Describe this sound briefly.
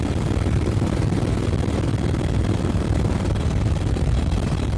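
Helicopter engine and rotor running steadily in flight, heard from inside the passenger cabin as a loud, even drone with a strong low hum.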